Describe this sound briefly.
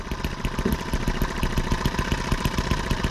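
Cordless drill whining in four short bursts as it spins the new M18 model engine over. Between spins the engine fires and runs briefly on its own in fast, even pulses.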